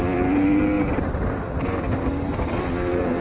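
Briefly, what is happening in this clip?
Enduro dirt bike engine running on a trail, its pitch rising and falling repeatedly as the throttle is worked.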